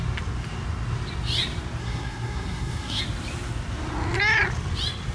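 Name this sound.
cat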